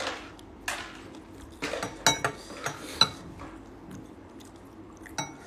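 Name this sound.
cutlery on bowl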